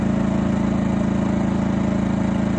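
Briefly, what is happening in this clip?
Small portable gasoline generator running steadily with a constant engine hum, powering an electric vaporizer wand used to treat beehives for mites.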